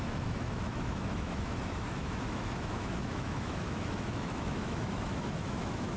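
Ocean surf washing up a sandy beach: a loud, steady rushing noise.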